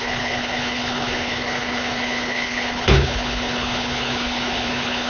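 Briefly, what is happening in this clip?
Handheld hair dryer running steadily on the lace adhesive of a wig install.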